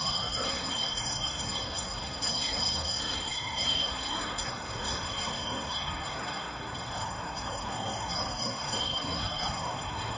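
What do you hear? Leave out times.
Several cowbells on grazing cattle clanking and ringing continuously, their tones overlapping.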